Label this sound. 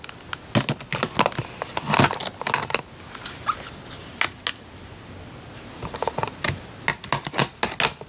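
makeup compacts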